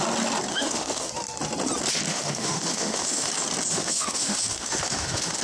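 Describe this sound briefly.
Empty plastic water and soda bottles crackling and clattering continuously as Belgian Malinois puppies walk and scramble over them.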